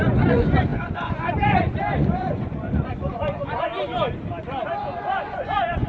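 Indistinct shouts and talk from several overlapping voices, with no clear words.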